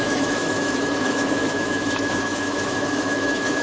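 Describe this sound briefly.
Bench drill press running, its Forstner bit boring into a wooden board: a steady motor hum with a high, even whine.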